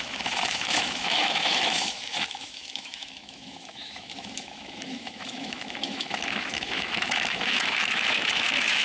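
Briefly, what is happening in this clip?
Specialized Epic Pro mountain bike riding fast downhill on a dirt singletrack: tyres crackling and crunching over dirt and small stones, with many small rattles and knocks from the bike.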